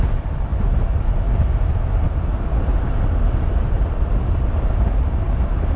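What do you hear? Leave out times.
Wind rushing over the microphone and tyre noise from a 3000-watt DIY e-bike riding at about 45 on the speedometer, with a steady thin whine from its drive throughout.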